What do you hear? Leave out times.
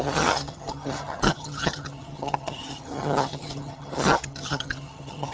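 Freezer frost being bitten and chewed off a metal spoon.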